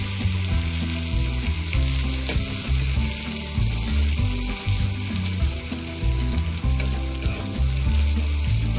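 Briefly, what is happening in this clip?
Sliced onions sizzling in hot oil in a steel kadai, with a metal spatula stirring and clicking against the pan a few times, over a low rumble.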